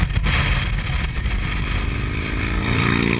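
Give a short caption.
Harley-Davidson Street Glide Special V-twin engine running under way, with wind noise over the helmet-mounted microphone.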